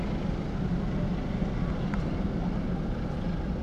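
Steady low drone of a diesel-hauled passenger train running slowly toward the station, heard from a distance.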